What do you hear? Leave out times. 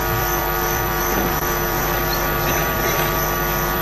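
Steady electrical hum made of several fixed tones, with a faint high whine pulsing at an even rate.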